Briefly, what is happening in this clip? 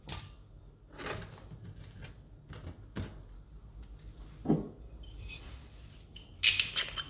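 Scattered kitchen handling noises.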